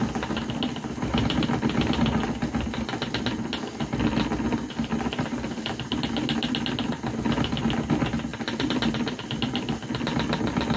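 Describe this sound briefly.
Spinning wheel running while wool is drafted into yarn: a steady low hum with repeated runs of rapid ticking.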